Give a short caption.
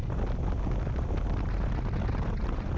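Wind buffeting the microphone of a moving sport motorcycle: a loud, steady low rumble of wind and riding noise, with no clear engine note standing out.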